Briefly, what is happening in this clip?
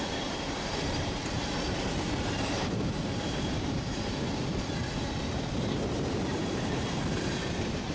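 Long freight train of hopper cars rolling past at close range: a steady rumble and clatter of steel wheels on the rails.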